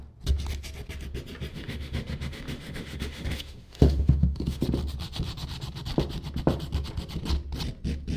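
Hand sanding: sandpaper rubbing back and forth over carved Ficus benjamina wood in quick short strokes, with a brief pause just before the middle.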